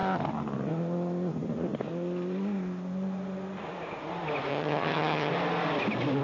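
Rally cars at full throttle on a gravel stage: a Subaru Impreza passes, then a Ford Focus comes on. Their engines rev up and drop back again and again through gear changes and lifts. The sound cuts off sharply near the end.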